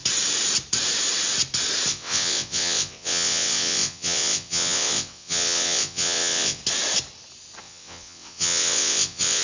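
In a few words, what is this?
spray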